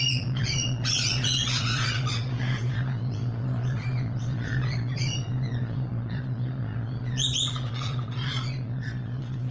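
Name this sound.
lorikeet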